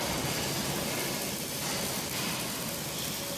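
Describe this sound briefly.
Steady noisy din of a truck-body factory hall.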